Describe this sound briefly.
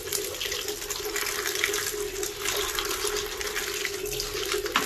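Tap water running and splashing onto cut potatoes, tomatoes and an onion in a plastic basket as a hand rubs and turns them clean, with small knocks and clatters of the vegetables and a steady hum under the flow.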